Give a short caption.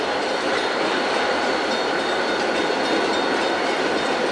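Diesel locomotive horn on a CSX freight train sounding four blasts.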